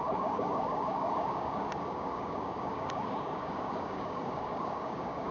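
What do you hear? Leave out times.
Steady rumble of a distant approaching train hauled by a PKP EU07 electric locomotive.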